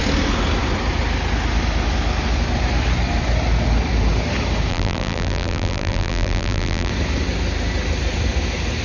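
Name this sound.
traffic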